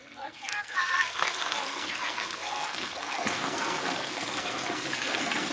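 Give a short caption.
Liquid traditional sorghum beer being poured from a plastic bucket into a hessian straining sack and trickling through into a metal pot.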